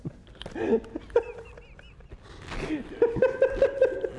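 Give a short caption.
Men laughing.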